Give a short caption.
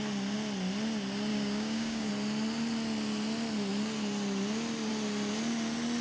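Super stock pulling tractor's turbocharged diesel engine running flat out as it drags the weight-transfer sled down the track.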